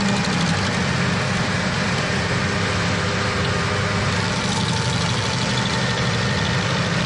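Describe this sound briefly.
Carlton 7015 tracked stump grinder running steadily while its cutter wheel grinds into a tree stump.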